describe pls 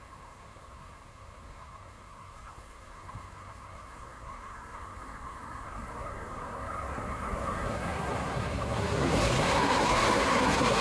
Content warning
The recording was made by the tracks not not at the train station. I recorded this on a trail near the Firth of Forth. Waiting for the train :) I think I can hear the sound of the tracks and the passing train with interest. Enjoy.
rail, rail-road, railroad